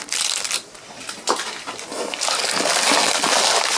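Plastic film wrapping on packs of fireworks crinkling as they are handled and lifted out of a cardboard box, with a few light knocks. The crinkling pauses briefly about a second in, then grows denser near the end.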